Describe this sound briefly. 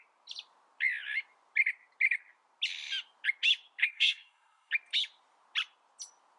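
California thrasher singing.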